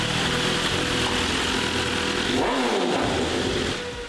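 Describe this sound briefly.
BMW S1000RR's inline-four engine running on a wet road, under a steady hiss of wind and tyre spray.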